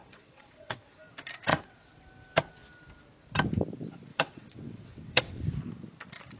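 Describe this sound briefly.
Hand axe chopping a wooden pole against a tree-stump chopping block, trimming off shavings.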